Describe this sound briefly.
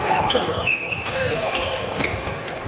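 Badminton doubles rally.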